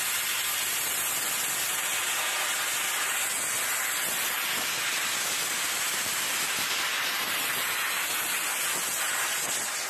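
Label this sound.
gas jet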